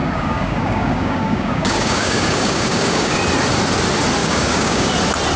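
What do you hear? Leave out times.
Waterfall rushing.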